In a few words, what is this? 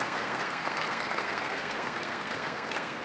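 applause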